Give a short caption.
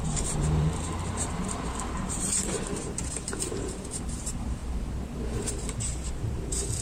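Small pointed craft scissors making faint, irregular snips through paper while cutting around a stamped, coloured image, with light paper rustle.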